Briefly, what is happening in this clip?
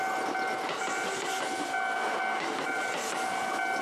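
Japanese level-crossing alarm bell ringing over and over without a break.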